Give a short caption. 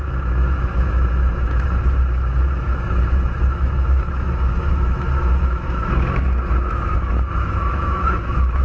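Off-road vehicle's engine running steadily while driving a rough dirt trail.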